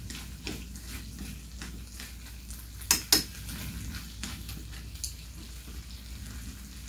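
Seasoned webfoot octopus frying faintly in a pan on a gas camping stove, stirred with chopsticks; small scattered clicks, and two sharper clicks about two and a half seconds in as the chopsticks knock the pan.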